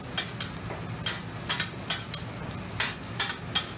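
Metal spatulas scraping and clanking on a Mongolian barbecue flat-top griddle, in irregular strikes about three a second, over food sizzling on the hot steel.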